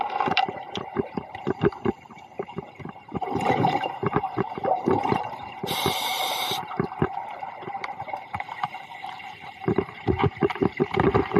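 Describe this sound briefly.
A scuba diver breathing through a regulator underwater.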